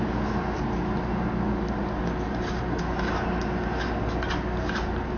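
Steady low hum with a faint held tone, like a running fan or appliance, with a few light clicks of a utensil against a plate.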